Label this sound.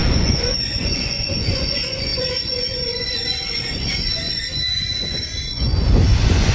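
steam locomotive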